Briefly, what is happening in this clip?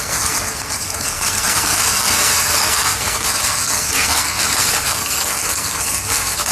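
Thin plastic bag crinkling faintly in short, irregular crackles as a Siberian chipmunk tugs at it.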